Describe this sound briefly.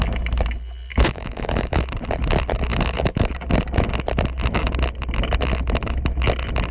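YT Capra 27.5 mountain bike riding fast down a dirt trail, heard from a bike-mounted GoPro: wind rumbling on the microphone over tyre noise and constant rattling of the bike over rough ground.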